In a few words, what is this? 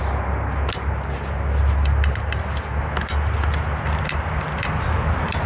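air rifle handling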